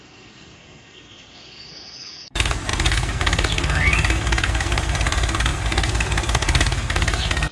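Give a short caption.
Steady tractor-like engine running sound for the toy tractor, strong in the low end.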